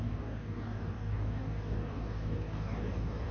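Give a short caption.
Heavy diesel engines of an excavator loading a dump truck, running steadily.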